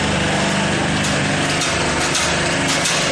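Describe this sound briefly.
Hydraulic power unit of a semi-automatic crimped wire mesh machine running with a steady hum.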